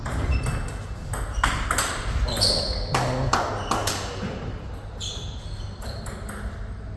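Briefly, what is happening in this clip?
Table tennis ball struck by rubber-faced bats and bouncing on the table in quick back-and-forth rallies, sharp ringing clicks in two runs with a quieter pause between points.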